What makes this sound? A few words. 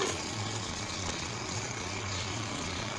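sizzling pan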